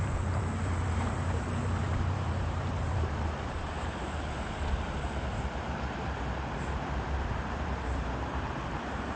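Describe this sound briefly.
Steady rush of water over shallow river rapids.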